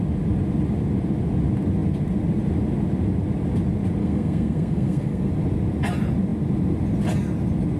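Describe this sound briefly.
Steady cabin noise of a jet airliner climbing after takeoff: the underwing turbofan engines and rushing air, heavy and low.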